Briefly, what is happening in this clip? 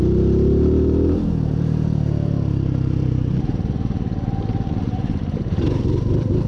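Mutt motorcycle's single-cylinder engine running off-road, its revs rising and falling several times as the throttle is opened and closed over the rough trail.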